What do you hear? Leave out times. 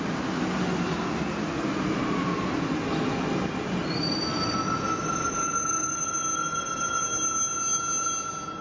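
Alstom NS-16 rubber-tyred metro train pulling into a station and braking to a stop. A rumble and running noise build as it arrives, and the motor whine glides down in pitch as it slows.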